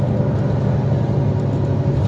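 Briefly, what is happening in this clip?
A 2012 NABI 416.15 transit bus under way, its diesel engine running and shifting in pitch as the bus speeds up and slows. A few sharp knocks and rattles from the bus body come through.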